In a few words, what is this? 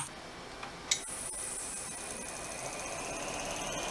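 keyboard; motor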